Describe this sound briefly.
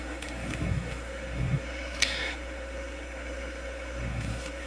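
Steady electrical mains hum on the microphone and sound-system feed, with a few faint, brief noises in the room.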